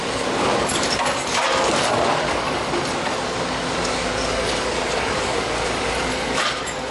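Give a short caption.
Liebherr wheeled excavator running steadily with a low hum while broken asphalt and old steel tram rails clank and crack against each other.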